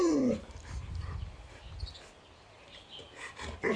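Alaskan malamute giving a short 'talking' woo-woo call that falls in pitch over about half a second, the dog's answer to a question put to it. After that it is nearly quiet, and a brief short sound comes near the end.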